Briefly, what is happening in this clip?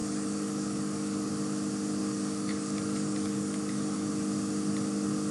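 Steady low electrical hum over faint hiss.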